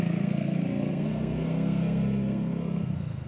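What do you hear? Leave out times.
Yamaha XMAX300 scooter's single-cylinder engine running loud through a newly fitted PR2 aftermarket exhaust.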